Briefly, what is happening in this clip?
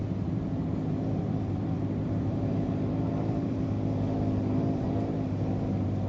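A low, steady engine hum, several tones together whose pitch drifts slowly up and down.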